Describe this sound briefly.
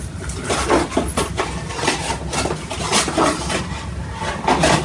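Irregular rustling of wrapping and small knocks as a sparkly handbag with a chain strap is unwrapped and handled.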